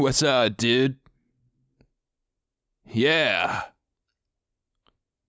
Speech > Conversation / Crowd
Here's some generic NPC dialogue sounds for a cool surfer dude.